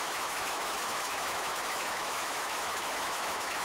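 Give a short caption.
Audience applauding loudly.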